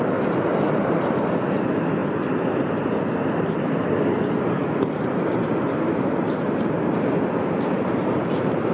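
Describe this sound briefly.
Niagara Falls, water plunging down the cliff in a steady, even rush.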